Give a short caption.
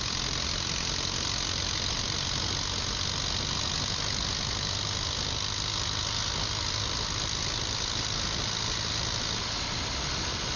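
Cummins 4BT 3.9-litre four-cylinder turbo-diesel running steadily under way, heard up close in the open engine bay.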